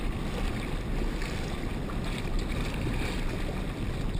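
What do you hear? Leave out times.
Sea kayak paddling through choppy water: paddle strokes and water splashing and rushing along the hull, with a few sharp knocks.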